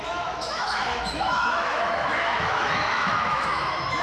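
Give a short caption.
Basketball game sounds in a gym: a basketball being dribbled on the hardwood court, mixed with short squeaks and voices from players and spectators.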